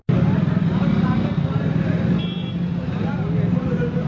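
Loud street ambience that starts suddenly after a brief gap: a dense din of many overlapping voices with traffic noise underneath.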